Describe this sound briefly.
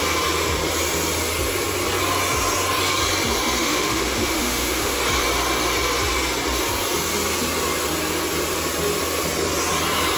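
Handheld hair dryer blowing steadily, its loudness swelling a little now and then as it is moved about the hair.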